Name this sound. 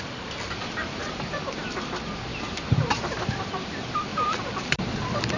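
chicken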